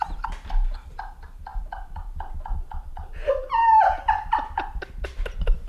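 Two men laughing hard: a long run of rapid breathy bursts, about four a second, with a higher squealing laugh about three and a half seconds in.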